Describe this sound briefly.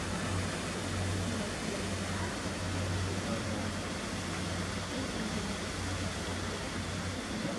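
Steady, even rushing noise with a low hum underneath; no distinct footsteps or calls stand out.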